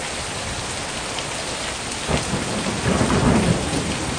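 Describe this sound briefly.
Heavy rain falling steadily throughout.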